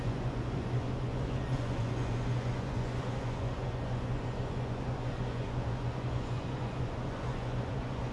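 Steady background hum of a large indoor hall: an even rushing noise with a constant low drone underneath, unchanging throughout.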